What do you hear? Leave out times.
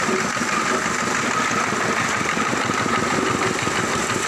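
Plastic grinding and washing machinery running steadily: a continuous mechanical drone with a constant high whine.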